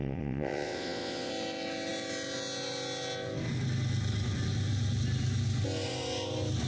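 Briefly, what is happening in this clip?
BNSF GE ES44DC diesel locomotive sounding its multi-note air horn for a grade crossing.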